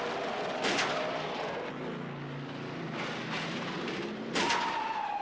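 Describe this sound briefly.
An action-film soundtrack playing in a cinema.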